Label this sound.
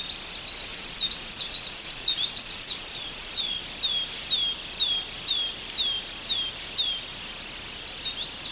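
bird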